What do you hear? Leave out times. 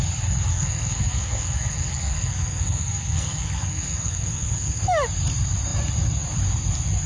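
Forest ambience: a steady high-pitched drone and a low rumble.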